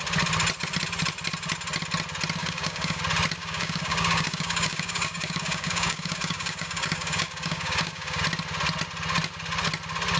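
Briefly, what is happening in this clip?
1934 Villiers WX11 (WBH variant), a 2.5 hp, 343 cc hopper-cooled two-stroke stationary engine, running steadily off-load with a loud, rapid, even exhaust beat.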